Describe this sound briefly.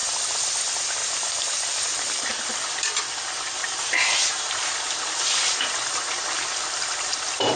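Pieces of rondiaux dough frying in hot oil in an enamel pot: a steady sizzling hiss.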